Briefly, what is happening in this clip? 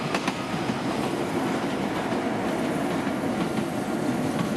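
Japanese level-crossing warning bell ringing, with the red Meitetsu electric train's wheels clattering and rumbling over the rail joints as it passes.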